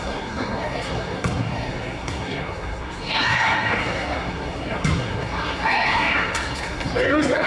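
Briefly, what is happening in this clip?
A basketball being dribbled and bouncing on a gym floor, with shouting voices of players and spectators echoing through the gymnasium.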